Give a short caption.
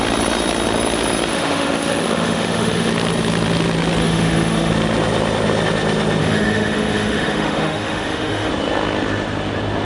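Bell 412 firefighting helicopter's rotor and turbines running loud and steady as it climbs away from the water pickup after refilling its belly tank and passes overhead.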